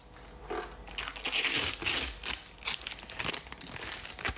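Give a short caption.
Clear plastic protective film being peeled off and bunched by hand, crinkling and crackling continuously.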